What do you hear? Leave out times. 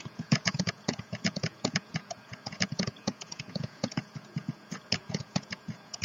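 Computer keyboard typing: a long run of rapid key clicks, a short pause.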